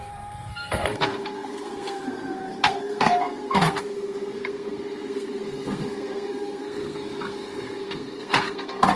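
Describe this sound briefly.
JCB 3DX backhoe loader's diesel engine running at a steady hum while the backhoe digs, with frequent clunks and knocks from the bucket and arm.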